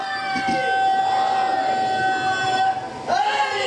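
A steady high ringing tone, dead flat in pitch like public-address feedback, held for about three seconds and cut off suddenly; voices call out just after.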